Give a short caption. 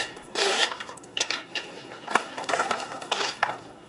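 Serrated table knife scraping chopped onion and garlic across a wooden cutting board into an aluminium foil pan, in a series of short repeated strokes.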